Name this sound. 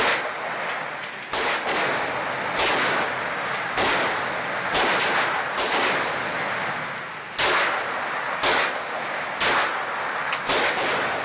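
pistol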